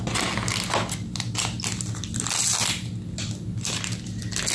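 Foil trading-card booster pack being handled and opened: the wrapper crinkles and crackles in irregular bursts, loudest about halfway through and again near the end.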